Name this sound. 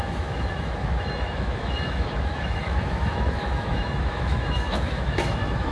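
locomotive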